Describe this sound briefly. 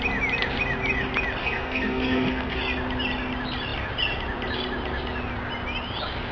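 Wild birds singing and chirping in woodland, many short calls overlapping throughout, over a steady bed of outdoor background noise.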